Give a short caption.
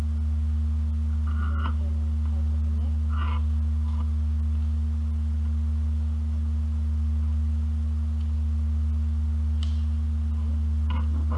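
A loud, steady low electrical hum, with faint rustles and a few light clicks from hands handling a network cable and paper.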